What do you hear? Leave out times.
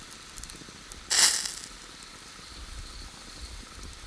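Campfire crackling while a skewered mouse roasts over it, its fat sizzling. A few louder hissing pops stand out over the steady crackle.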